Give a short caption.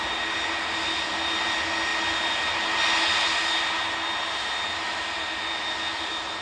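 Airbus A330 airliner taxiing with its twin jet engines running: a steady engine noise with a thin high whine over it and a low hum beneath.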